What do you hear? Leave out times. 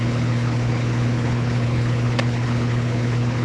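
Single-engine aerobatic plane's piston engine and propeller running steadily at cruise power, a loud even drone heard from inside the cockpit.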